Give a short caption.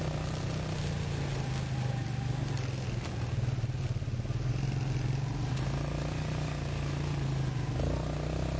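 All-terrain vehicle engine running steadily while riding, its pitch rising and falling slightly with the throttle.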